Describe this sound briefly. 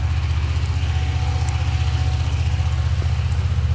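Diesel engine of a TasRail coal train's locomotives running with a steady low hum as the train approaches, growing slowly louder.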